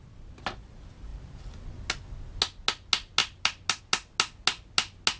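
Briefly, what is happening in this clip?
Small hammer tapping a nail into a wooden frame batten.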